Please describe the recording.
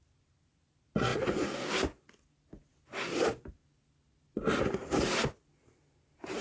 Sound effects > Objects / House appliances
OBJCont-Samsung Galaxy Smartphone Case, Box, Slide Nicholas Judy TDC
Box case sliding.
box, case, close, open, Phone-recording, slide